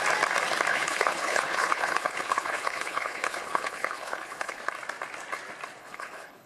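Audience applause, many people clapping at once, tapering off near the end.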